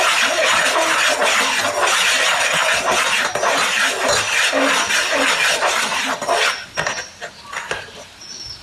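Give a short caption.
Metal ladle scraping and clinking around a stainless steel pot while stirring energy drink being boiled down to syrup, over a steady hiss.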